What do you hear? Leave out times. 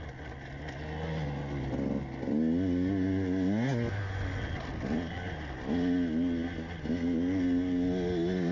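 Two-stroke dirt bike engine heard from the rider's position, revving up and falling back over and over as the throttle is worked along the track.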